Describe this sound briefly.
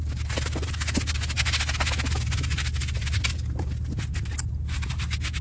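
Scratchy rubbing and rustling with many small irregular clicks, like objects or paper being handled close to the microphone, over a low steady hum.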